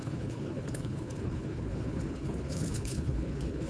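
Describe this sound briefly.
Plastic shrink-wrap on a CD case being picked and scraped with a small pointed tool: scattered faint crinkles, ticks and short scratches over a steady low hum.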